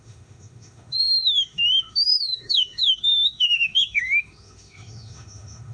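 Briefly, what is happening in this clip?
Male oriental magpie-robin singing.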